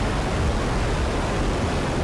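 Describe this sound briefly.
Very loud, steady wall of distorted noise like static, from the soundtracks of dozens of layered video clips summed together until no single sound stands out.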